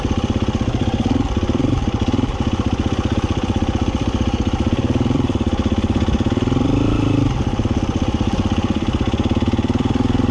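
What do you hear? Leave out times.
Husqvarna FE350 single-cylinder four-stroke dirt bike engine running as it is ridden off-road, its revs rising and falling over and over with the throttle.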